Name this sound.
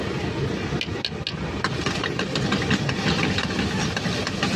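ladle on pan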